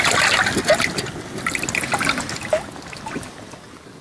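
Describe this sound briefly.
Water splashing and sloshing in a large aluminium pot as hands scrub a skinned goat head under the water.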